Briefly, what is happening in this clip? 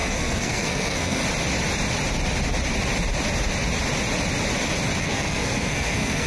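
River water rushing steadily over a low concrete weir and down its stepped spillway, with a few brief gusts of wind buffeting the microphone.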